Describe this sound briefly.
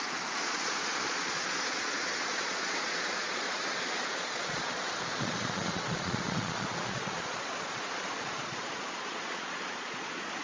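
Mountain stream spilling over rock into a chain of pools: a steady rush and splash of small cascades.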